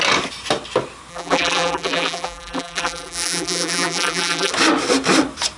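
Japanese dozuki backsaw cutting thin wooden kumiko strips held in a cutting jig, in quick back-and-forth strokes. There are two runs of strokes with a short pause about halfway through.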